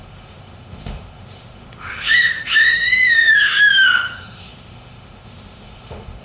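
Puppy yelping in a string of loud, high, arching squeals for about two seconds, starting about two seconds in. A single sharp knock follows a couple of seconds later, then a faint, lower whine near the end.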